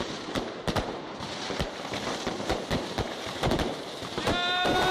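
Fireworks and firecrackers going off overhead in a dense, irregular string of sharp bangs, several a second. A steady pitched tone comes in near the end.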